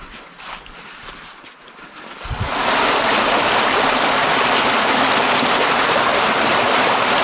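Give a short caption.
Footsteps crunching on a rocky, leaf-covered trail.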